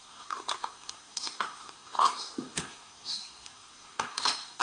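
Casino chips clicking and clacking together as they are picked off a stack and set down as bets on a craps layout: an irregular run of sharp clicks.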